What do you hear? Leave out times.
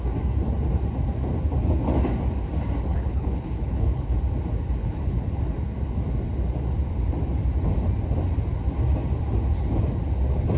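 Running noise inside a JR Sobu Line electric commuter train moving at speed: a steady low rumble of wheels on rail, with a clack now and then as the wheels cross rail joints.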